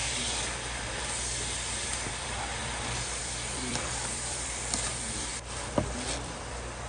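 Pea shoots and garlic sizzling in hot oil in a frying pan as they are stir-fried, a steady hiss with a few light clicks of the chopsticks against the pan, the sharpest about six seconds in. A steady low hum runs underneath.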